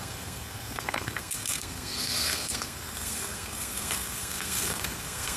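Camping gear being handled at a tent: a quick cluster of sharp clicks about half a second in, then a short rustling hiss and a few scattered small clicks.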